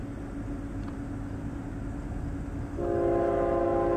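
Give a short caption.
Multi-chime air horn of an approaching CSX freight locomotive sounding the grade-crossing signal: long, long, short, long, the last blast still sounding as the train reaches the crossing.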